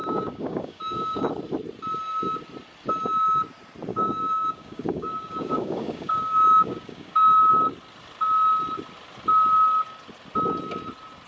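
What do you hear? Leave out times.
Box truck's backup alarm beeping in reverse gear.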